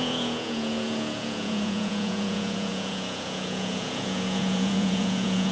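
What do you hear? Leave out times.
International Harvester diesel pulling tractor running under full load as it drags a weight-transfer sled.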